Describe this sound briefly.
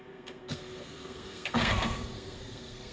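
Cincinnati Milacron Arrow 500 ERO machining centre's automatic tool changer cycling over the machine's steady hum.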